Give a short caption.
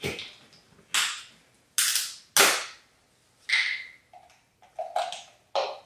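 A string of sharp, irregular plastic snaps, clicks and rustles, about eight in all, made by handling a hand-operated fluid pump and a bottle of automatic transmission fluid while they are readied for filling.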